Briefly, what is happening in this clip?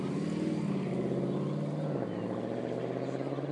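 Helicopter passing overhead: its engine and rotor sound grows louder.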